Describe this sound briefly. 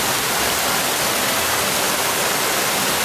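Mountain stream rushing over mossy boulders in small cascades.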